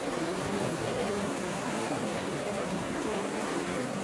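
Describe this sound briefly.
Sea waves breaking and foaming over a rocky shore in wind.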